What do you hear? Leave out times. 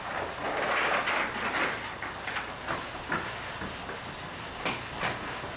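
Cloth rubbing across a whiteboard, erasing marker writing: faint swishing wipes in a run of short strokes.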